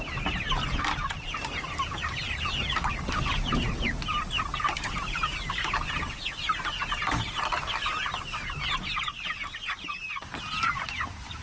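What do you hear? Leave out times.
A flock of white broiler chickens clucking continuously, many short overlapping calls at once.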